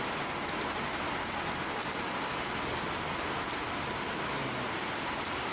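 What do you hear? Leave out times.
Heavy rain falling steadily, splashing on wet ground.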